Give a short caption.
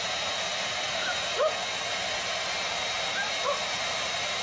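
Hand-held hair dryer running steadily, a constant rush of blown air with a thin steady whine on top.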